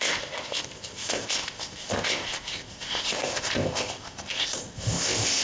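A deck of oracle cards being cut and handled and a card drawn from it: a string of short card snaps and taps, with a longer sliding rustle about five seconds in.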